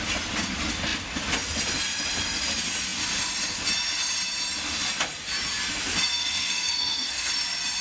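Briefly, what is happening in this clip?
Freight train of open gondola wagons rolling past behind a VL11 electric locomotive. The wheels squeal in several steady high tones, over a low rumble and clatter as they cross the rail joints.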